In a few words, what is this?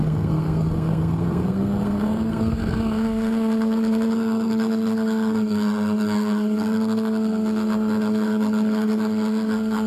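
drone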